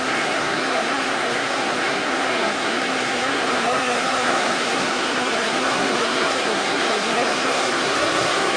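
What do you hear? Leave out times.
Handheld electric blower switched on suddenly and running steadily.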